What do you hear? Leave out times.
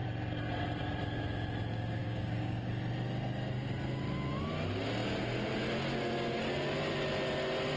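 Late model stock car's V8 engine heard from inside the cockpit, holding a steady low speed.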